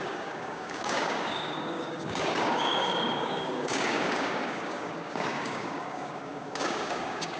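Badminton rally: racquets striking a shuttlecock in a series of sharp hits, roughly one to two seconds apart, echoing in a large hall. Short high squeaks of court shoes on the hall floor come between the hits.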